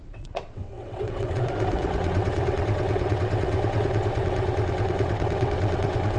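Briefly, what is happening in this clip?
Usha Janome Fashion Maker electric sewing machine, worked by its foot pedal, sewing a simple straight stitch in two runs.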